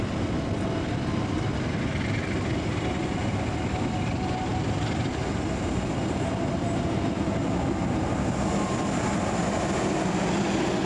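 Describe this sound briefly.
Passenger train coaches rolling past close by, with a steady, loud rumble and clatter of wheels on the rails.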